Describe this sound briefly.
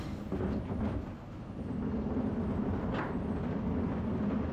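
Refuse truck at work emptying wheelie bins: the engine and hydraulics run under load as the rear bin lift tips green wheelie bins into the hopper, alongside the rumble of bins being wheeled over paving and gravel.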